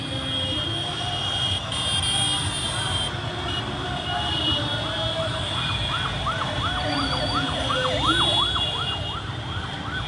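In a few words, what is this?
siren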